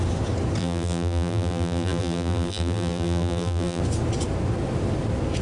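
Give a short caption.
Game cards being flipped off a stack one at a time onto a wooden tabletop.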